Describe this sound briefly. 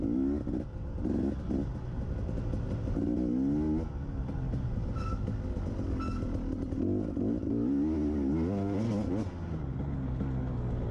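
Off-road enduro motorcycle ridden hard along a rough dirt trail. Its engine revs up and falls back again and again as the rider accelerates, shifts and brakes, with a few sharp knocks from the bike over the bumps.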